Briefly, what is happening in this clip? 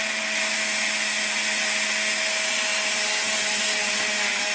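Laretti countertop blender motor running on its puree setting.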